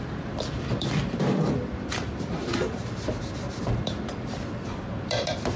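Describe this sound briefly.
Chinese ladle scraping and clinking against a stainless steel bowl while stirring seasoned salt.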